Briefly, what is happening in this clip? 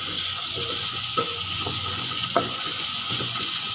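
Sliced onions and green chillies sizzling as they fry in an aluminium pot, with a wooden spatula stirring and knocking against the pot in frequent short clicks.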